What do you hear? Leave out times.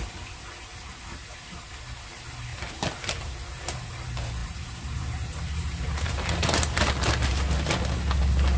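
Plastic Ziploc freezer bags crinkling and rustling in irregular bursts as they are handled and balls of pizza dough are slipped into them.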